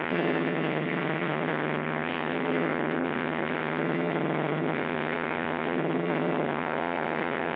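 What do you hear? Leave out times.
Dense, continuous battle gunfire: machine-gun and rifle shots running together into an unbroken rattle.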